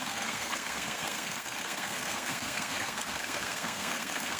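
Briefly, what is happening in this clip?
Heavy rain falling steadily, a constant even hiss of rain on leaves and water.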